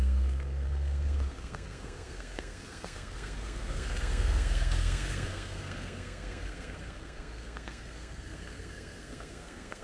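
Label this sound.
car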